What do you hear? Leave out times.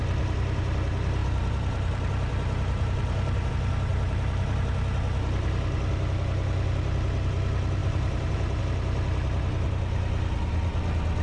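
Universal U445 DT tractor's diesel engine running steadily, heard from inside its cab while pulling a trailer loaded with firewood.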